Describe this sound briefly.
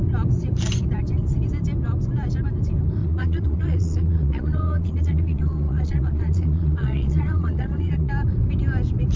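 Talking over the steady low rumble of road and engine noise inside a moving car's cabin.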